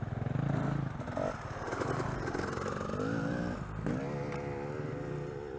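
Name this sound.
dirt bike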